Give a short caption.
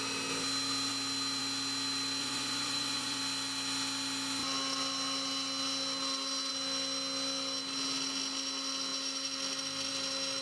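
X-Carve CNC router spindle running steadily with a high whine as its small end mill cuts a pocket into Tasmanian oak. The mix of tones shifts abruptly a few times.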